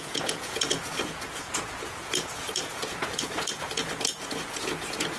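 Light, irregular metallic clicks and taps of a Veritas combination plane's depth stop being slid and set against a steel rule, with a few sharper ticks about two and four seconds in.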